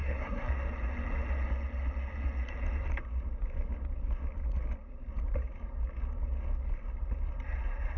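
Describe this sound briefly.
Steady running noise of a moving vehicle, a constant hum and rush over a heavy low rumble.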